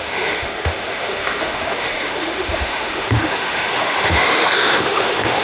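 Footsteps thudding on a dry, leaf-strewn dirt trail over the steady rushing of a small creek. A louder rushing swell comes about four seconds in.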